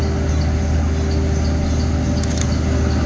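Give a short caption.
Darjeeling Himalayan Railway narrow-gauge diesel locomotive approaching with its engine running in a steady low hum, growing slowly louder.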